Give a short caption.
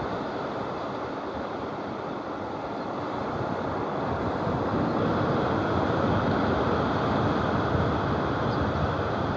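Surf breaking and washing onto a sandy beach.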